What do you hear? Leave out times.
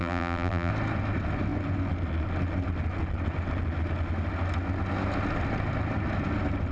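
Race car engine running hard, heard from a camera mounted on the car as it laps a dirt oval, a loud steady low drone with wind and road noise over it.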